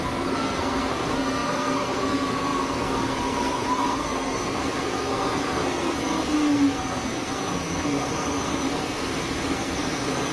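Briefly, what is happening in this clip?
Amera Seiki TC-2L CNC lathe running under power: a steady machine hum with a constant whine.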